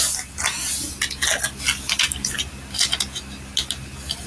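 Light clicks and taps of small jewellery being handled: earring backing cards and stud earrings picked up and fiddled with, an uneven scatter of sharp ticks with a short rustle at the start.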